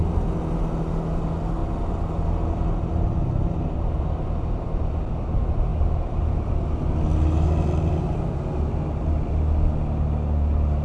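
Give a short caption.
Motorcycle engine running steadily while riding slowly in city traffic, with road noise, heard from a microphone on the bike.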